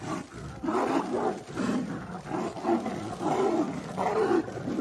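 Tigers roaring as they fight, a string of loud calls coming about once a second.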